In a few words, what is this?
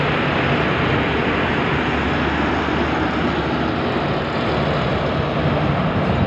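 train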